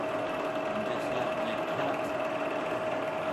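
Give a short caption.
Milling machine spindle running fast with its cutter engaged, chamfering the back edge of the splines on a metal shaft as the shaft is turned in an indexer: a steady whine over a dense cutting hiss.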